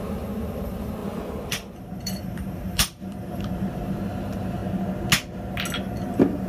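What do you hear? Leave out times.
Hand hammer striking a small hot steel block held in tongs on a steel swage block: a handful of sharp metallic blows.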